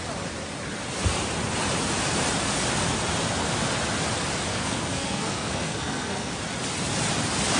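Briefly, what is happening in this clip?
Heavy sea surf.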